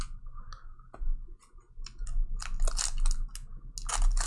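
Foil wrapper of a trading-card pack crinkling and tearing as it is opened by hand, in irregular rustling bursts that grow denser and louder over the last couple of seconds.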